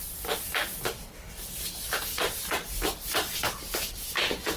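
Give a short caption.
Handling noise from a partly disassembled Sony DSC-QX10 lens camera.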